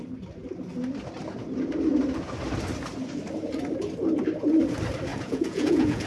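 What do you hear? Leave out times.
Domestic pigeons cooing over and over, low coos overlapping one another without a break.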